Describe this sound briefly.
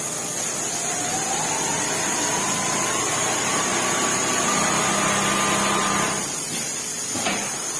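Richpeace computer-controlled template sewing machine stitching through a PVC template.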